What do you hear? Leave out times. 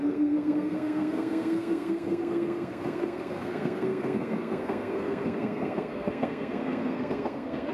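JR West 201 series electric train pulling away, its motors giving a rising whine over the clickety-clack of the wheels on the rail joints. Later comes a steadier hum as a 201 series train runs along the tracks.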